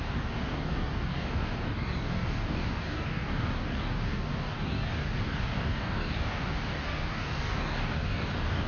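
Busy road traffic on a wet road: a steady rumble of engines with tyres hissing and splashing through standing water.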